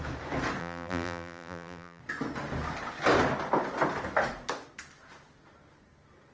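Someone rummaging among things on a cluttered desk: rustling and handling noise with a string of knocks and clatters, the loudest knock about three seconds in, then it goes quiet.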